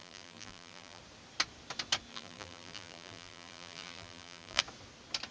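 A few faint, scattered clicks and taps from hands handling the plastic dashboard trim around a newly mounted car head unit, about half a dozen over several seconds.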